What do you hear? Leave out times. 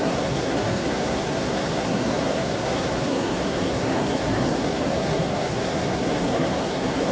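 Steady, loud rush of a mountain stream's water flowing over rocks.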